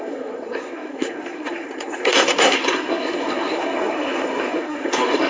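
Berlin U-Bahn HK-series train heard from inside while riding, a steady rumble. A loud clank about two seconds in is followed by rattling and louder running, with another clank near the end.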